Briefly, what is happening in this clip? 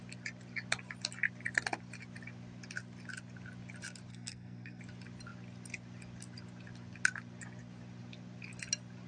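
A cat crunching dry kibble, with irregular crunches and sharp clicks, a few much louder than the rest, over a steady low hum.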